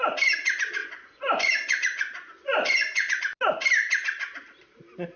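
Grey francolin calling: four repeated phrases about a second apart, each opening with a quick upward sweep and running into a rapid series of high notes.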